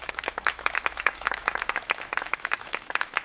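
A small crowd applauding, with many quick, uneven claps.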